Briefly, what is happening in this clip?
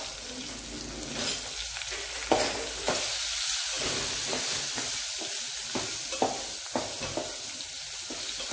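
Garlic cloves and asafoetida sizzling gently in hot oil in a metal pot.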